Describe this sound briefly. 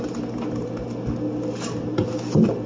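Hands pressing and crimping pie dough in a glass pie dish.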